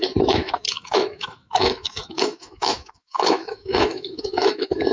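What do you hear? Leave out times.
A person biting and chewing raw cucumber slices close to the microphone.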